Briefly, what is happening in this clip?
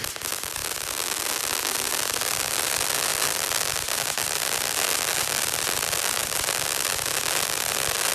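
Ground fountain firework spraying sparks.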